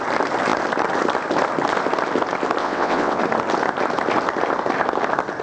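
Audience applauding: a roomful of people clapping steadily.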